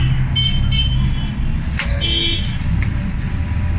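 Low, steady rumble of vehicle engines with a few short horn beeps, and one sharp click about two seconds in.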